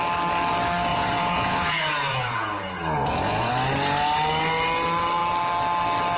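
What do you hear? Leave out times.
Mitsubishi T240 two-stroke brush-cutter engine with a 44 mm piston, running at high revs.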